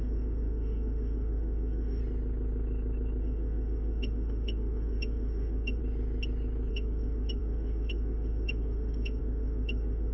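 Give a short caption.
Ford Transit Mk6 2.0 TDDi four-cylinder diesel engine idling steadily, a constant low rumble heard inside the cab.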